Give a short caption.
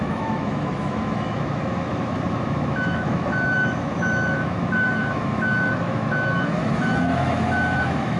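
Komatsu HD785-5 rigid dump truck's V12 diesel running as it reverses.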